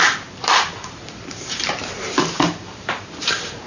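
Plastic Blu-ray case and paper insert card being handled by hand: a run of about ten sharp clicks and rustles.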